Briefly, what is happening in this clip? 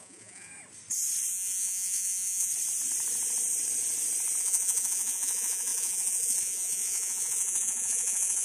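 Richpeace CNC leather sewing machine at work.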